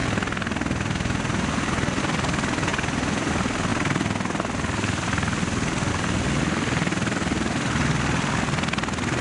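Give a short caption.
MV-22B Osprey tiltrotor's proprotors and turboshaft engines running loud and steady as it taxis.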